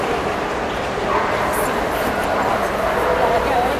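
Steady hubbub of a large indoor show hall, with faint distant voices and dogs.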